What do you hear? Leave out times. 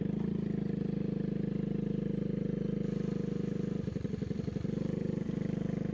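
Small go-kart engine running steadily with a constant note.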